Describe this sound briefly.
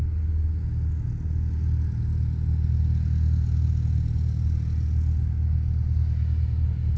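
A steady, low engine hum: an engine running at an even speed, with no change in pitch.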